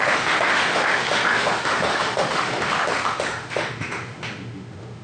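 A church congregation applauding to welcome a guest speaker, the clapping dying away about four seconds in.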